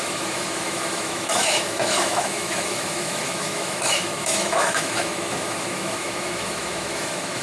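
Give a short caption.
Onion-tomato masala sizzling in a steel pot as a metal spatula stirs it, with the tomatoes and salt cooking down.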